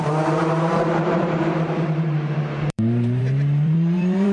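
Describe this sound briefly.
Supercharged four-cylinder engine of a 2007 Lotus Exige S, through a Larini Club Sport aftermarket exhaust, accelerating hard in several spliced clips. The note climbs under throttle and drops back at each gear change, and the sound cuts abruptly between clips.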